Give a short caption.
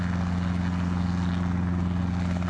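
Robinson R22 helicopter hovering and manoeuvring low, its piston engine and rotors making a steady, loud drone.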